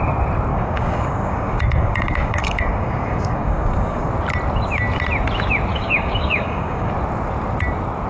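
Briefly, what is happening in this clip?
River ambience: a low, steady rumble of current and wind on the microphone.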